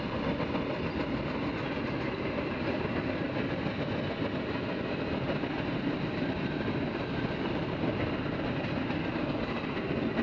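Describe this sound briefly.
CSX freight train's tank cars and boxcars rolling past at a grade crossing: the steady, unbroken rumble of steel wheels on rail.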